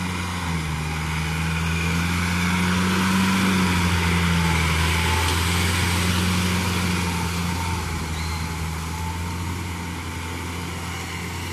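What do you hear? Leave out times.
Farm tractor's engine running steadily as it pulls a rotary tiller through a flooded paddy field.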